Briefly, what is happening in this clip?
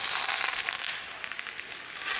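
Leg of lamb sizzling in its rendered fat in a hot stainless steel pot, a steady frying hiss.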